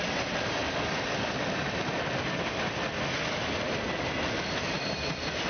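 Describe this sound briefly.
A mixed freight train of boxcars, covered hoppers and tank cars rolling steadily past, a continuous noise of steel wheels running on the rails.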